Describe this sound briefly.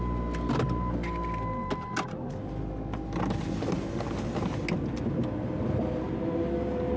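Car engine running as the car drives along, heard from inside the cabin.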